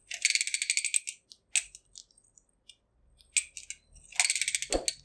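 Small 3D-printed Stirling engine car running, its mechanism clattering in rapid runs of ticks. One run lasts about a second near the start and another comes near the end, with a few scattered clicks between.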